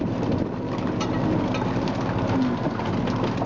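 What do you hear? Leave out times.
A purse seine full of salmon hauled aboard over the rail: fish thrashing and water streaming off the net in a dense, even patter, over a steady machine hum whose pitch wavers now and then.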